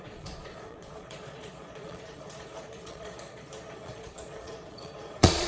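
50 lb nylon monofilament fishing line snapping under tension on a force-gauge test stand: one sharp, loud crack about five and a half seconds in, as the line parts at 49.4 lb. Before it, only a faint steady hum while the load builds.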